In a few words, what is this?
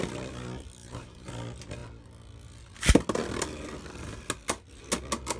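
spinning top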